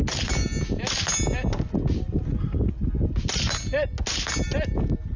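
Steel targets struck by rifle hits: several sharp metallic clangs, each ringing on briefly, the loudest about three and a half and four and a half seconds in.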